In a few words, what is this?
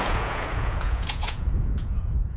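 rifle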